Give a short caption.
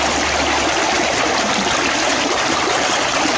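Shallow rocky stream rushing over stones, a loud steady wash of water.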